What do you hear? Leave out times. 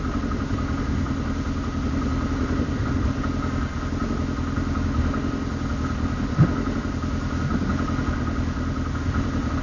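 Motorcycle engine idling steadily in stopped traffic, with the low hum of other idling vehicles around it.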